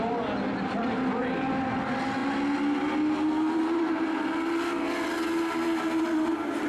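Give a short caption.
A pack of Legend race cars running at racing speed, their Yamaha motorcycle engines revving high and overlapping. The pitch climbs as they accelerate and sags as they back off, swelling and fading as the field passes.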